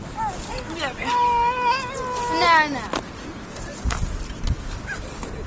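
A sheep bleating: one long, held bleat that wavers near its end. A few dull low thumps follow in the last two seconds.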